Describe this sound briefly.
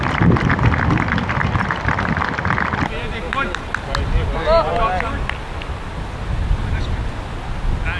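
Outdoor football match sound with wind buffeting the microphone and players' shouting voices.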